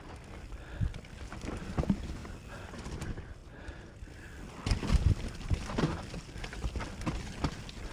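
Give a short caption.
Commencal mountain bike ridden down an enduro trail, heard from a frame- or helmet-mounted camera.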